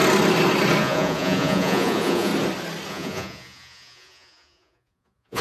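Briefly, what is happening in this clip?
A power cutting tool running and cutting through the sheet-steel floor pan of a car body.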